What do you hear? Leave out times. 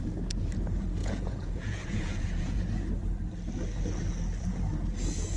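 Boat engine running steadily at low revs, with wind buffeting the microphone and sea noise.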